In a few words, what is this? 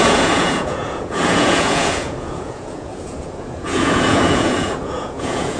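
blowing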